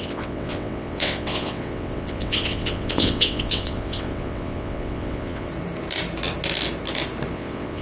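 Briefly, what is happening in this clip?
Go stones clicking and clattering on a wooden board as they are picked up, slid and set down by hand in an irregular run of sharp clicks and quick little clusters.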